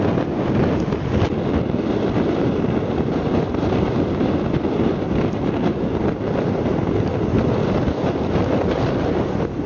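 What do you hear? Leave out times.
Wind buffeting the microphone over the steady rush of ocean surf breaking on a sandy beach.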